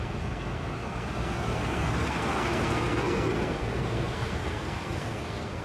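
Road traffic: a steady low diesel rumble from a bus and trucks moving off, with a car passing close that swells to loudest about two and a half seconds in and then fades.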